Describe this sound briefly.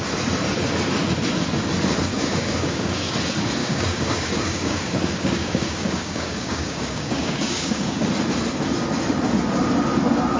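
Loaded covered grain hopper cars rolling past at speed, steel wheels clicking and rumbling over the rails.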